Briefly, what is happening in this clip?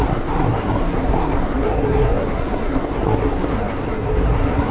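Royal Enfield Interceptor's parallel-twin engine, big-bored to 865cc with high-flow headers and mufflers, running at steady revs while cruising in sixth gear, with a low wind rumble underneath.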